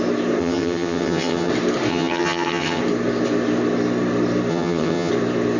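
Sewing machine running steadily, stitching along the edge of a narrow folded fabric strip. There is a brief burst of rustling noise about two and a half seconds in.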